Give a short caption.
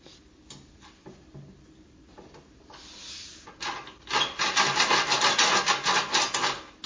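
Small steel gears and parts of a Nylint Traveloader toy clicking and clinking against its powder-coated steel frame as they are fitted by hand.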